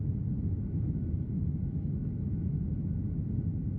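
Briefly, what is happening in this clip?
Boeing 737-800 cabin noise in flight after takeoff: a steady low rumble of the CFM56-7B engines and airflow, with a faint steady whine above it.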